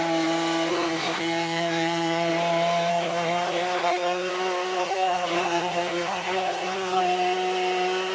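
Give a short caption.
Stihl chainsaw mounted on a Logosol F2 chainsaw mill, ripping lengthwise through a log as it is hand-cranked along.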